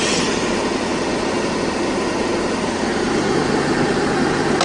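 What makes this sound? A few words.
truck engine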